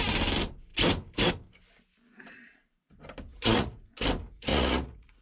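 Cordless drill-driver backing out the screws of a wooden access panel: a run of a little under a second at the start, then short bursts, two together and later three more.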